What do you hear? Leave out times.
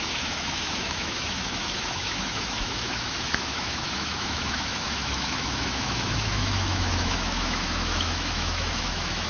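Shallow mountain stream running over a bed of stones and pebbles: a steady rush and trickle of water.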